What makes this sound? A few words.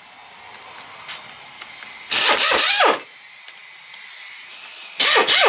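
power ratchet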